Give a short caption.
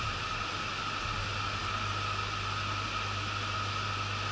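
Yurikamome rubber-tyred automated guideway train standing still, heard from inside its front car: the steady hiss and hum of its air conditioning and onboard equipment, with a steady mid-pitched tone.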